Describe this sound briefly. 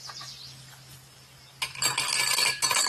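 Small hard objects clinking.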